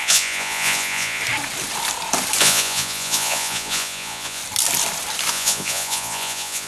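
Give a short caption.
Elephant bulls feeding on a black thorn tree.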